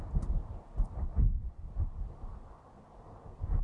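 Wind buffeting the camera microphone: a loud low rumble that comes and goes in gusts.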